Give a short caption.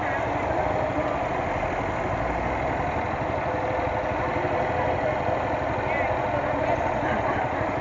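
Small motorcycle engine idling at a standstill amid street noise and indistinct voices.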